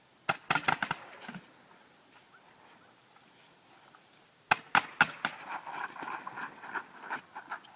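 Paintball markers firing in two quick bursts of sharp pops, about five shots half a second in and four more near the middle, followed by a string of fainter, quicker pops.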